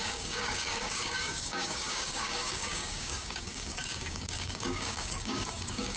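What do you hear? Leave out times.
Eggs sizzling in oil on a flat iron griddle, with metal spatulas scraping and knocking on the plate as the eggs are broken up and scrambled; a few sharp knocks stand out.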